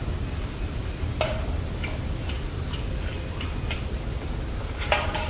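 A handful of sharp, unevenly spaced clicks that sound like metal clinking, about six of them, the loudest near the end, over a steady low background rumble. Their source is unexplained: no metal is known to be in the area.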